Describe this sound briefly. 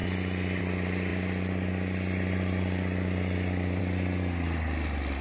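Big diesel engine of a giant articulated four-wheel-drive tractor pulling a wide tillage implement, running with a loud, steady low drone under load.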